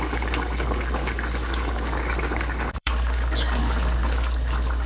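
Pork backbone stew bubbling at a boil in a pan, with many small pops and crackles over a steady low hum. The sound drops out for an instant about three seconds in.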